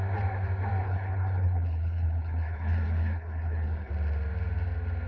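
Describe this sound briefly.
Ford Escort Mk2's engine heard from inside the cabin, running hard on track, its pitch climbing under acceleration and dropping back several times with gear changes and lifts.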